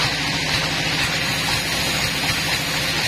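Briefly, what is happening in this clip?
Band sawmill machinery running steadily at idle, the saw not cutting, with a few faint light knocks over the steady hum.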